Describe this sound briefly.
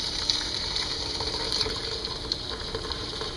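Ground acorn mash and tannin-stained water pouring from a saucepan through a plastic mesh strainer into a bowl, draining off the tannins after boiling.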